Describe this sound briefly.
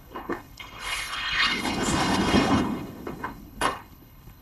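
Steel hand tools clinking and knocking against the parts of a truck diesel engine during teardown: a run of sharp metallic clicks and clanks, with a few longer rasping metal-on-metal bursts, as a spanner works on bolts.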